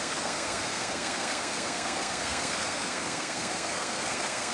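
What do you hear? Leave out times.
Fast stream rushing over rocks in a whitewater rapid: a steady, loud rush of water.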